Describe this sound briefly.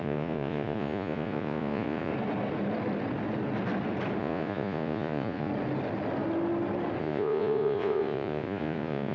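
Steady loud din of street traffic and a train running on the elevated railway overhead.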